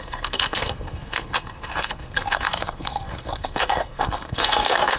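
Clicks, rattles and rustling of fishing lures and tackle being handled and sorted in a tackle bag, with a louder burst of rattling near the end.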